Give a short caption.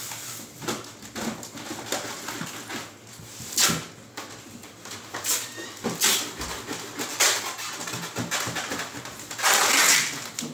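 Plastic food containers being packed into a styrofoam box: a string of knocks and clicks as the containers are set down and pushed in.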